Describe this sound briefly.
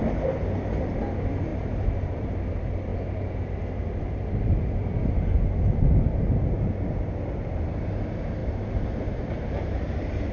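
Steady low rumble of heavy vehicle engines.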